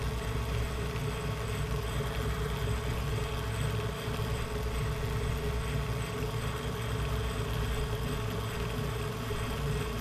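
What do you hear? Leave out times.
Atlas 10-inch metal lathe running steadily, taking a cut on steel bar stock with a high-speed steel tool under power feed.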